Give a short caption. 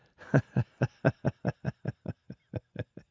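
Kitten lapping milk from a bowl.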